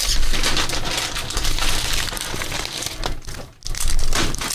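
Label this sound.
paper envelope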